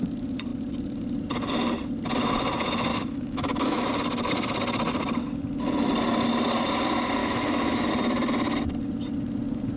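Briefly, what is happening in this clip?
Wood lathe running with a steady motor hum, while a hollowing tool cuts into the spinning hardwood blank in repeated bursts of scraping.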